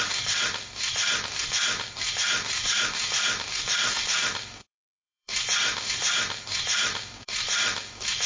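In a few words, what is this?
trowel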